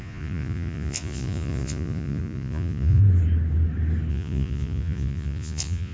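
Scissors snipping young goatsbeard stems: three sharp clicks, the loudest near the end, over a steady low rumble.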